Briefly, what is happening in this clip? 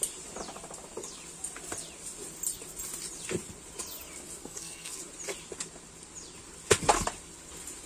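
Dry firewood twigs and metal cookware being handled at a wood-fired clay stove: scattered snaps, clicks and rustles.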